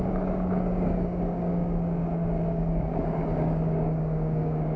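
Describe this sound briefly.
Car engine heard from inside the cabin while lapping a race circuit, pulling under load with its note slowly climbing.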